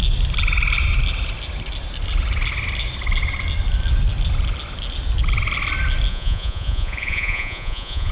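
Frogs calling at dusk: a chorus of short trilled calls, each about half a second long, overlapping irregularly, over a low rumble.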